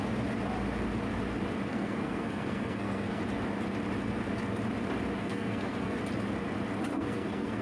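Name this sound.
hum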